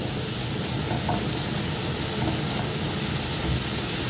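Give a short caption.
Grated carrots sizzling in olive oil in a nonstick frying pan while a silicone spatula stirs them, with occasional light taps and scrapes against the pan.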